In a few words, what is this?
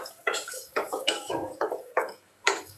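spatula stirring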